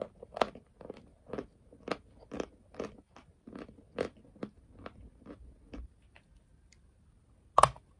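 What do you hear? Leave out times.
Chalk being bitten and chewed close to a clip-on microphone: sharp, irregular crunching and crackling as the pieces are ground between the teeth, with short pauses.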